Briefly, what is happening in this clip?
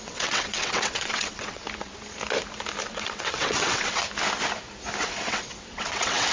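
Crumpled newspaper rustling and crinkling in irregular bursts as kittens play and burrow in it.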